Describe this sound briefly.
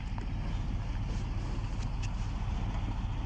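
A motor vehicle's engine running nearby with a low, steady rumble.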